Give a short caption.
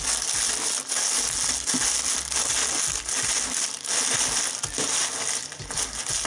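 Cellophane candy wrappers on a twine lei crinkling irregularly as hands slide and push the wrapped candies together along the string.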